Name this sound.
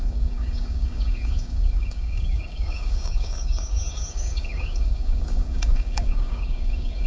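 shotgun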